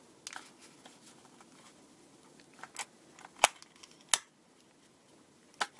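Sharp plastic clicks and snaps, about six spread out with quiet gaps, as the body shell of an HO-scale model train is worked onto its chassis; the loudest click comes a little before the middle.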